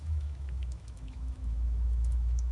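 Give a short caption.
Dry brambles and twigs crackling and crunching as someone pushes through undergrowth on foot, with scattered sharp snaps, over a steady low rumble on the microphone.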